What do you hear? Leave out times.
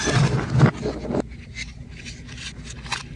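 Small foam-board 3D puzzle pieces being handled and fitted together by hand: scattered small clicks, scrapes and rustles at irregular intervals as tabs are pressed into slots.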